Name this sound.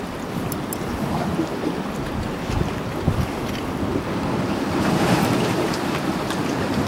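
wind and waves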